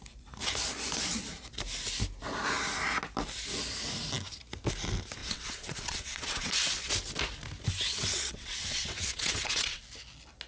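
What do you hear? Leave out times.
Colored origami paper rustling and crinkling as it is folded and creased by hand, in irregular bursts with a couple of short pauses.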